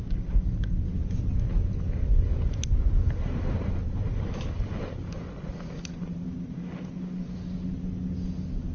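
Outboard motor running with a low hum; its tone steadies about five seconds in. A few light clicks sound over it.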